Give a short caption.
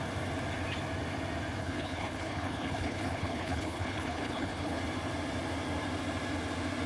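Komatsu D375A crawler bulldozer's big six-cylinder diesel engine running hard under load, with steel tracks clattering, as the blade pushes coal.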